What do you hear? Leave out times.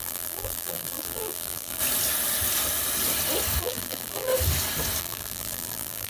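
Handheld shower head spraying water onto puppies in a bathtub, a steady hiss throughout.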